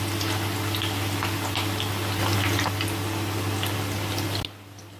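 Chicken kababs shallow-frying in hot oil: a steady sizzle with scattered pops and crackles. It cuts off suddenly about four and a half seconds in.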